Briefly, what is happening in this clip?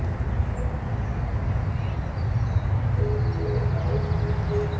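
Open-air background noise with a steady low rumble, and small birds chirping now and then.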